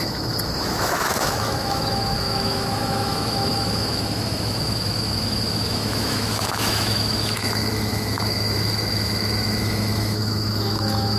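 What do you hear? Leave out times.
A steady high-pitched trill of insects. Under it.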